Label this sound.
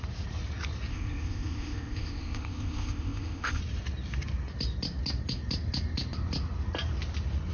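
chopstick tapping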